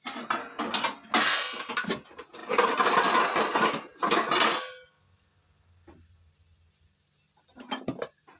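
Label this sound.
dishes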